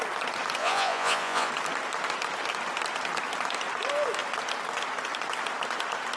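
Audience applauding steadily, with two brief rising-and-falling tones cutting through it, about half a second in and again about four seconds in.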